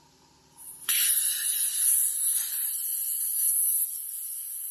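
Compressed air hissing out of a train horn kit's air tank as a valve on it is opened, starting suddenly about half a second in and cutting off near the end. Letting the pressure down is what trips the tank's pressure switch to restart the compressor.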